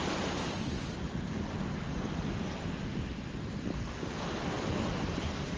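Sea waves breaking and washing in, a steady rush of surf with wind buffeting the microphone. A wave breaks with a louder hiss right at the start, and another swells up about five seconds in.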